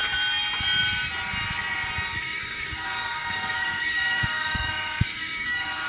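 Battery-powered Brio Smart Engine toy train running on wooden track: a steady electric motor whine that shifts in pitch a few times, over the low rattle of its wheels, with a few clicks over the track joints.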